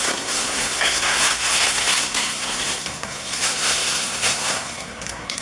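A bag being torn open and crumpled by hand: a dense crinkling rustle with many sharp crackles, easing off near the end.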